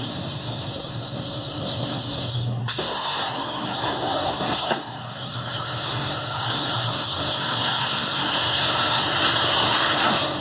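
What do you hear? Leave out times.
Plasma cutting torch on a Wright CNC plasma table cutting holes in 4x2 steel tube.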